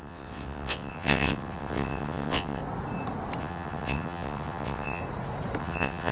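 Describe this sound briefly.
Car fuel cap unscrewed and a gas pump handled.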